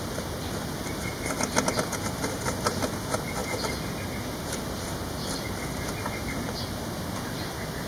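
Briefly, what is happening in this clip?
Five-day-old barn swallow nestlings stirring in the nest.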